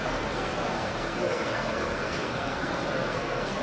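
Steady road-traffic and vehicle-engine noise with a low rumble.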